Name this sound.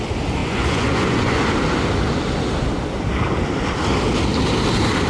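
ocean waves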